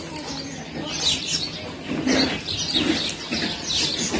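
Small birds chirping: scattered short, high calls that come in clusters about a second in and again near the end.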